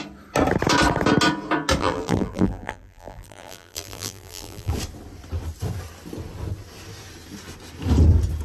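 Clattering handling noise and knocks as the camera and grease gun are moved about, with one heavy low thump a little past seven and a half seconds in.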